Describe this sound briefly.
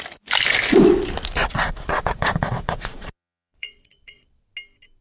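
Plastic Lego bricks clicking, clattering and scraping. It comes in quick runs of clicks.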